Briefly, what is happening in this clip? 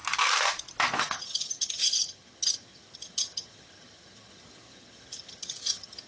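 Dozens of small plastic sewing clips with metal springs clattering against each other and onto a hard tabletop.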